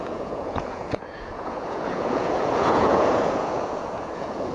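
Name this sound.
ocean waves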